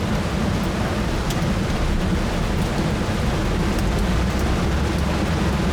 Avenue Jean Jaures, Paris, France - pluie confinée du balcon
Labour day ORTF recording from balcony during confinement, rain and drops on the balcony
France métropolitaine, France